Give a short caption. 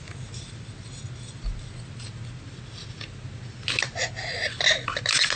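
Metal parts and tools of an FX Wildcat MKIII air rifle being handled on a bench while the barrel is removed.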